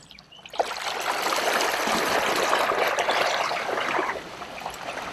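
Water churning and rushing in the prop wash of a kayak's outboard motor as the boat spins around. It swells about a second in and tapers off near the end.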